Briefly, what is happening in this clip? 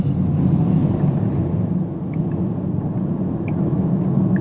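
Steady driving noise of a Toyota Corolla 125h 1.8 hybrid heard from inside the cabin as it pulls away up a slip road: a low, even hum of tyres and drivetrain.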